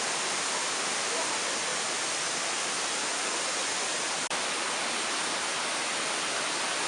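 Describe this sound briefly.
Waterfall pouring down a rock face into a boulder-strewn stream.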